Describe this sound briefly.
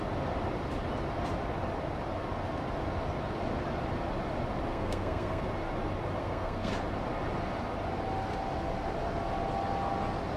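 Keihan electric train running at speed, heard from inside the leading car: a steady rumble of wheels and running gear, with a few sharp clicks.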